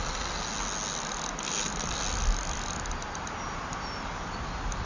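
Low wind rumble buffeting the microphone, with a dull bump about two and a half seconds in and a few faint high ticks after it.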